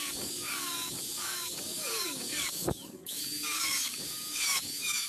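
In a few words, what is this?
angle grinder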